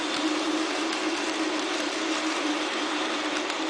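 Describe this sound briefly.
Model freight train's cars rolling past on the layout track, a steady whirring rumble of wheels on rail that holds even throughout.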